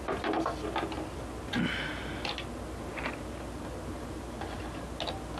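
A quick run of light clicks and taps, then a short rustle about one and a half seconds in and a few single clicks: small hard objects being handled on a desk.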